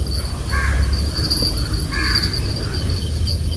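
A bird gives two short, harsh calls, about a second apart, over a steady high-pitched insect drone.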